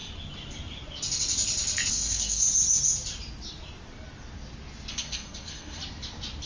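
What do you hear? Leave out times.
Artline 500A whiteboard marker squeaking against a whiteboard as lines are drawn.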